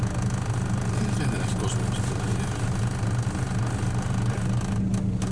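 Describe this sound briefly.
Volkswagen Golf GTI rally car's four-cylinder engine running steadily, heard from inside the cabin.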